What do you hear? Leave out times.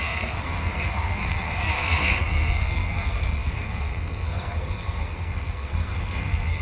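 Airflow over the camera microphone of a paraglider in flight: steady wind noise with a deep rumble and a hiss.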